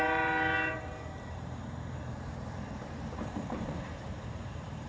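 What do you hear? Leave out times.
Diesel locomotive's multi-tone air horn sounding the grade-crossing signal as the train approaches: long, long, short, long.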